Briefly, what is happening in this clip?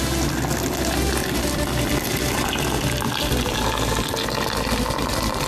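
Boiling water being poured into a glass jar packed with red bell peppers, salt and sugar, to pickle them.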